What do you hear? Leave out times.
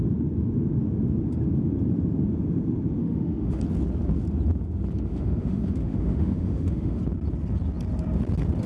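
Jet airliner cabin during landing: a loud, steady low rumble of engines and airflow.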